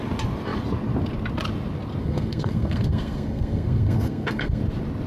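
Scattered light knocks and scrapes from work on an asphalt-shingle roof, with a cluster of them about three and a half seconds in, over a steady low background rumble.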